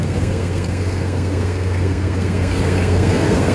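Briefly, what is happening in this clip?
Sea surf washing against a rocky shoreline, with wind buffeting the microphone as a steady low rumble.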